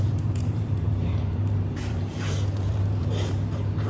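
Close-up sounds of eating crab by hand: a few short crackles of shell being broken and wet sucking as meat is drawn from the shell. A steady low hum runs underneath.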